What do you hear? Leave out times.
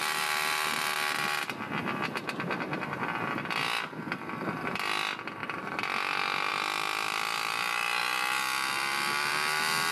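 1985 Honda Spree scooter's two-stroke engine, fitted with a 48 mm big-bore kit and 21 mm carburettor and run without an air filter, running as the scooter is ridden gently to break it in; its pitch rises and falls with the throttle.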